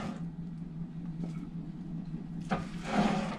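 A spatula scooping cooked biryani rice out of a nonstick frying pan: soft scraping and rustling, loudest in one short scoop about three seconds in, over a steady low hum.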